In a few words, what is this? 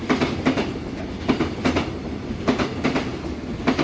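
freight train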